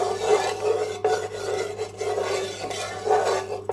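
Wooden spatula stirring and scraping around the bottom of a kadhai as a block of desi ghee melts in it: a continuous rasping rub that swells and dips with each stroke.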